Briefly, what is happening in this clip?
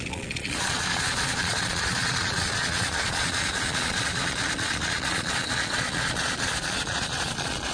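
Small battery-powered toy motor whirring, with a fast, even clicking from its gears.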